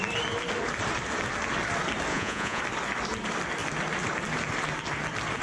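Audience clapping steadily, a dense even applause.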